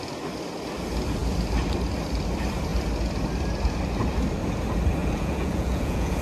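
Caledonian Railway 812 Class 0-6-0 steam locomotive No. 828 running towards the platform. Its steady rumble grows louder about half a second in.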